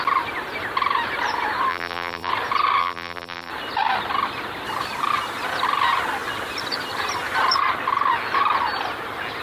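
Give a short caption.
Fowl calling over and over.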